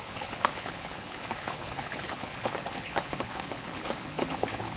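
Rain falling onto a shallow stream and the plants along it: a steady hiss of rain with many separate sharp drop ticks.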